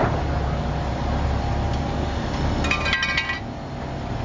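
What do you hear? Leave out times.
Street ambience.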